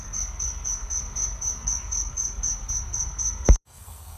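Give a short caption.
Insects trilling steadily outdoors: a high, rapidly pulsing drone over a low rumble.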